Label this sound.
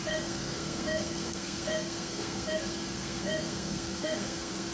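patient monitor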